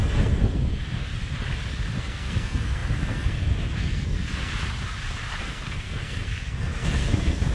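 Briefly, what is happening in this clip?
Wind buffeting a helmet camera's microphone on a fast ski descent.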